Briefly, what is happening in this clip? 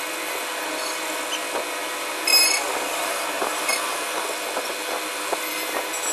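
Graphite pencil scratching back and forth on drawing paper in quick, irregular shading strokes.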